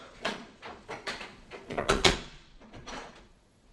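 Interior door being shut, with a string of knocks and clicks and one loudest bang a little past halfway as it closes and latches.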